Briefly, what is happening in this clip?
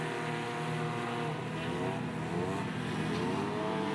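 Several racing hovercraft running together, their engines and ducted propeller fans making a steady buzz of overlapping pitches.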